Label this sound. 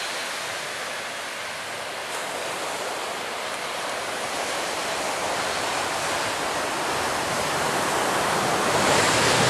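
surf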